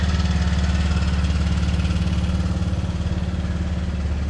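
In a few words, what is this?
miniature train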